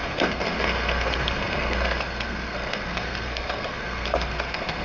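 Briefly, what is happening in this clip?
Hand-cranked automaton's hand-cut wooden gears, cams and levers running, a steady mechanical rattle with faint ticking.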